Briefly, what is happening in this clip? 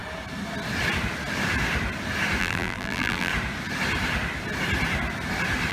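A train passing close by at speed on an Italian main line, building up quickly.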